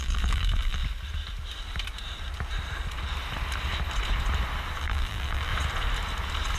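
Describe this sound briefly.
Mountain bike ridden fast down a rough trail, heard from a camera mounted on the rider. The bike rattles throughout with many sharp knocks and clicks, over tyre noise, and wind rumbles on the microphone.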